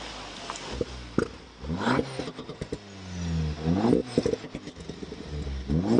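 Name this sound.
car engine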